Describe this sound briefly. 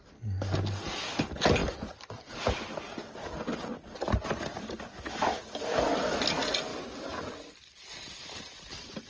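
Cardboard box flaps and plastic bubble wrap rustling and crinkling as a bubble-wrapped tripod stand is handled and pulled out of the box.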